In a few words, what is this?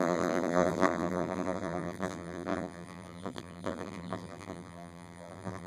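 toy car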